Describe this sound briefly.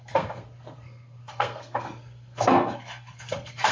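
Irregular knocks and clatters of things being handled and moved about inside a wooden wardrobe, with its doors and shelves knocking, over a steady low hum.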